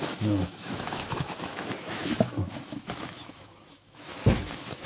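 Plastic bubble wrap crinkling and cardboard box flaps rustling as a wrapped package is handled and lifted out of its box, with a brief lull about three and a half seconds in.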